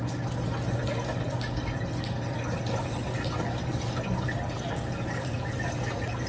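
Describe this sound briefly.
Running water of a reef aquarium's circulation: a steady trickling, splashing wash of water with faint drips, over a steady low hum.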